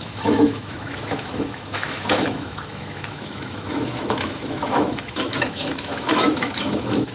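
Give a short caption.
Metal skimmer and spatula clinking and scraping against a frying pan, with wet, sticky liquid sounds, as fried briouates are lifted from the oil and turned in honey syrup.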